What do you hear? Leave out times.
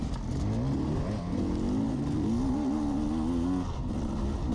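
Dirt bike engine heard from on board, riding hard: its pitch climbs and drops back over and over as the throttle is opened and shut through the gears.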